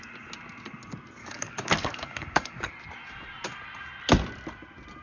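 A scatter of sharp clicks and knocks over a faint steady background, with one louder thump about four seconds in.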